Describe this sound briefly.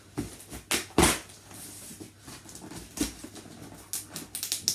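A large cardboard box sealed with packing tape being cut and pried open with scissors: scattered knocks and scrapes of the cardboard, and crackling as the flaps tear free of the tape.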